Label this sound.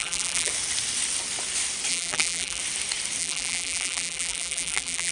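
frying bacon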